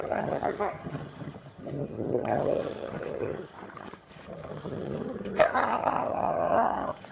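Wolves snarling and growling in a dominance interaction, one wolf pinning another. It comes in loud bursts: a sudden outburst at the start, more in the middle, and another sudden one about five seconds in that lasts over a second.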